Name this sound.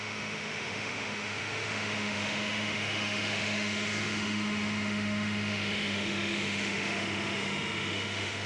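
truck engine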